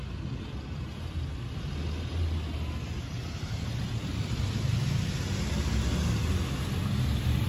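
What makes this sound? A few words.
engine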